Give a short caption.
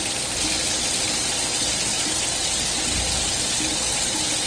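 Tap water running in a steady stream into a stainless steel sink while hands are lathered under it.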